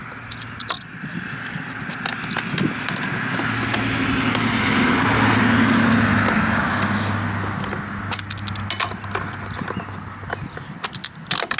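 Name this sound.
socket wrench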